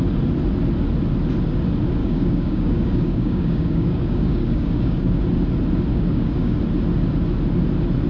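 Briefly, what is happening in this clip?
Steady, loud rumble of an Airbus A380-800 in flight or on its roll, engine and airflow noise heard from inside the cabin, with the weight low in pitch.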